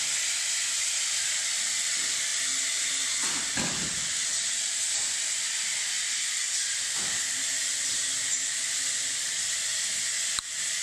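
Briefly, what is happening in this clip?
Industrial RO membrane rolling machine giving off a loud, steady hiss that starts abruptly.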